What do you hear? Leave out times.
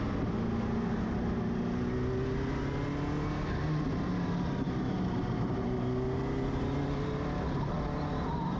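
Subaru Impreza GC8 rally car's turbocharged flat-four engine running hard on a tarmac stage, its pitch climbing and dropping again and again through gear changes.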